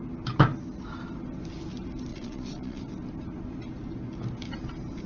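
Objects being handled on a workbench: one sharp knock about half a second in, then a lighter tap near the end, over a steady low hum.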